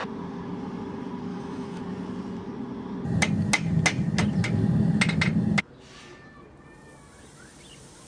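Farrier's hammer striking a horseshoe held in tongs on an anvil: a run of sharp, ringing blows over a steady low hum, which cuts off suddenly a little over halfway through.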